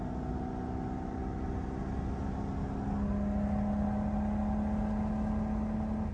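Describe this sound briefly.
Jeep Cherokee XJ engine at full throttle, heard from inside the cabin.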